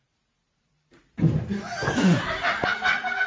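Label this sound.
crash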